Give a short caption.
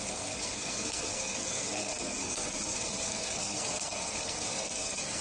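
Water trickling steadily through the pond and small water wheel of a moving nativity display.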